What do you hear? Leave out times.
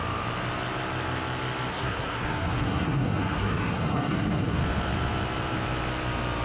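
Air Conception paramotor engine and propeller running at a steady cruise throttle in flight, with wind noise on the microphone.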